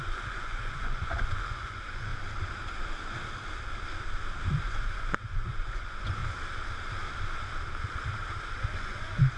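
Whitewater churning around a kayak caught in a whirlpool at the bottom of a rapid, picked up on a helmet-mounted GoPro: a steady loud rush with irregular low buffeting thumps, and one sharp click about five seconds in.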